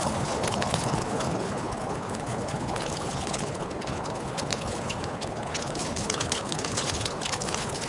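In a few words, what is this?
street ambience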